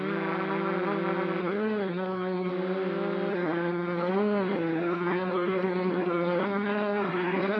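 A drone's propellers humming steadily in flight, the pitch briefly dipping and rising twice.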